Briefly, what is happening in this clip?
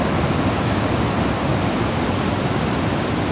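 Ocean surf breaking and washing up a sandy beach.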